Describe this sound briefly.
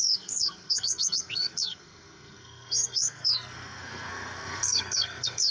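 A buxtoni white-eye (pleci) singing.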